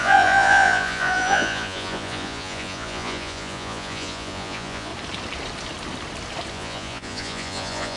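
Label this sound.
rooster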